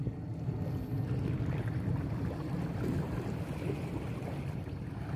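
Steady wind rumble on the microphone over the wash of shallow seawater.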